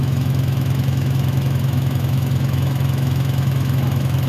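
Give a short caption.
Caterpillar high-reach demolition excavator running with a steady low engine drone, with several crunches as its jaw breaks concrete at the top of the tower block.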